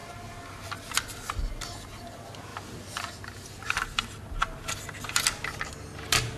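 Plastic toy fire ladder truck handled in the hands: scattered light clicks and rattles of its plastic body, ladder and wheels as it is turned over.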